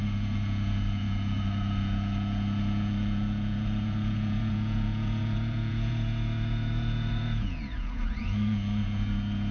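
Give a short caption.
Triumph Street Triple 675's three-cylinder engine running at a steady highway cruise.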